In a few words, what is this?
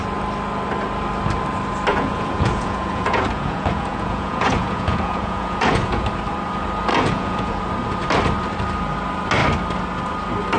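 squeegee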